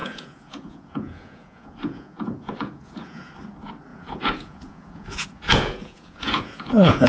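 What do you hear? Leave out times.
Steel die-holder body being worked by hand onto a one-inch keyed steel arbor: irregular metal-on-metal scraping and clicking as the freshly cut keyway is pushed and wiggled over the key. The fit is a little tight.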